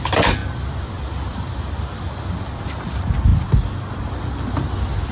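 A thump and then a short, louder clatter from the squat rack and bench as a lifter handles them, with a few small knocks after. A bird gives a short high chirp about every three seconds.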